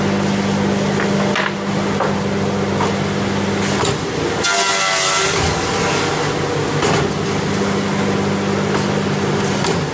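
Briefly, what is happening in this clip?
Wood pallet saw machine running with a steady motor hum.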